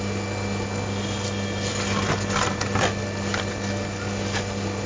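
A dog eating rice from a plastic bowl: scattered chewing and bowl clicks, the loudest about three seconds in, over a steady low hum.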